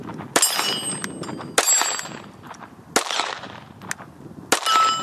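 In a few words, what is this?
pistol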